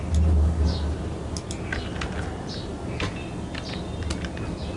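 Scattered, irregular clicks of a computer mouse and keyboard while a document is being edited, with a low thud about half a second in.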